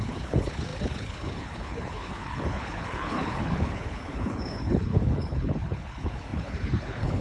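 City street traffic noise: cars and taxis passing and idling, a steady wash of road noise.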